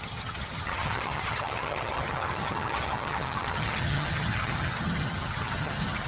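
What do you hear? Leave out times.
Lexus ES sedan on snow chains driving slowly over a wet, muddy dirt track, its wheels splashing and churning through mud and puddles over a low engine rumble.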